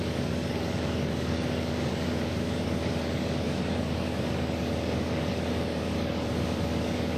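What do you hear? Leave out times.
Steady drone of a jet airliner's engines and rushing air heard inside the passenger cabin, a loud even hiss over a low hum with a few steady tones.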